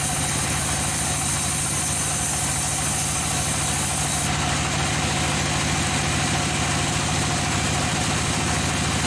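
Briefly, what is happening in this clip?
Band sawmill running steadily, its blade cutting lengthwise through a teak log over a constant machine hum.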